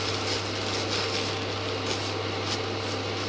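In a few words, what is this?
plastic bag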